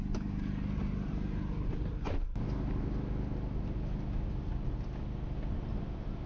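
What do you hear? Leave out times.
Pickup truck on the move: steady engine hum and road noise.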